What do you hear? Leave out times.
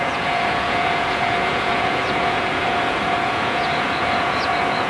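Distant DD51 diesel-hydraulic locomotive running while it stands during shunting: a steady drone with a constant whine-like tone.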